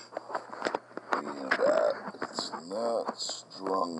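A man's voice, mostly indistinct speech, with a few light handling clicks.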